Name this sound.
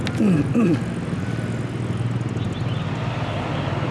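engine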